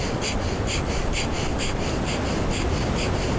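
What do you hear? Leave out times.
Breath of fire.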